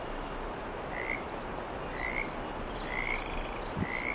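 Field cricket chirping: from about halfway in, a quick run of short, high, shrill chirps, a little under three a second. Under it runs a steady outdoor hiss with faint rising calls about once a second.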